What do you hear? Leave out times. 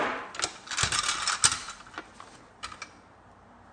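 Small clicks and taps of metal toy-truck parts being handled and pressed together by hand.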